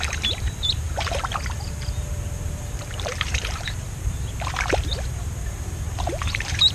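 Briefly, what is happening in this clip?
A live duckling jigged across the water surface as snakehead bait: small splashes and dabbles of water, with a few clusters of short, high peeps.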